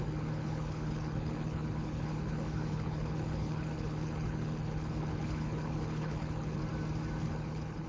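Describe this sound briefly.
Peterbilt 379 semi truck cruising at highway speed, heard from inside the cab, pulling a loaded hopper trailer: a steady diesel engine drone over road rumble.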